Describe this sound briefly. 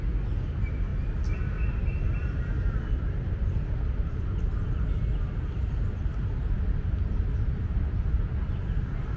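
Outdoor park ambience.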